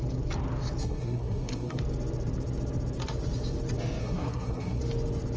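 Plastic Lego pieces being handled and fitted: a few sharp, scattered clicks and small rattles of bricks and plates over a steady low hum.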